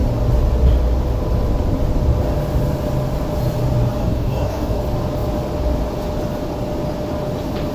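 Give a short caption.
Hong Kong Light Rail car running, heard from inside: a steady low rumble of wheels on track with a motor hum.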